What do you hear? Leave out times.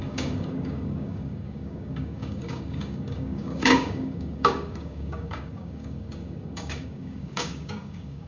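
Scattered clicks and knocks of plastic and rubber parts inside a ceramic toilet cistern as a black rubber flapper is fitted onto the flush valve by hand.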